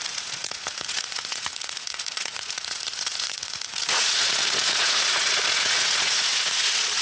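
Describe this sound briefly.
Fried rice sizzling in a frying pan, stirred and scraped with a spatula in lots of small clicks.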